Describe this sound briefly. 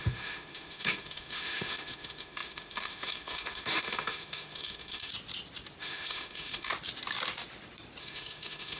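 A small kitchen knife shaving a dried, chalky cake of cleaning paste held in the hand: faint, close scraping strokes and crumbly crackles as flakes come off.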